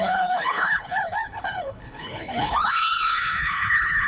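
Two young women laughing, then about three seconds in one breaks into a long, high, sustained scream as the Slingshot reverse-bungee ride launches them skyward.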